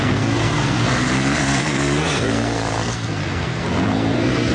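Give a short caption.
Several motocross bikes racing close by, their engines revving up and down over one another as they climb and jump a crest of the track.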